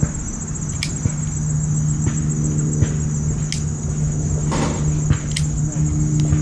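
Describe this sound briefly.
Insects chirring steadily in a high, finely pulsing band, with a few sharp ticks scattered through and a low steady hum underneath.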